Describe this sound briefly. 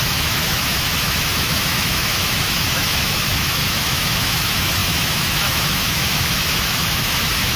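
Water discharging through a dam's spillway gates and crashing down the spillway: a steady rushing of falling water with a deep rumble underneath.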